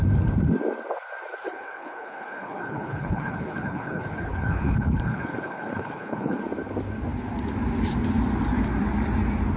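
Distant city traffic rumble, with a faint steady high tone running through most of it that drops away about three-quarters of the way through.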